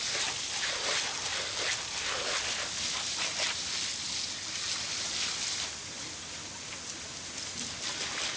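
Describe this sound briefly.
Water spray hissing and spattering onto wet paving: a steady hiss broken by irregular splashes.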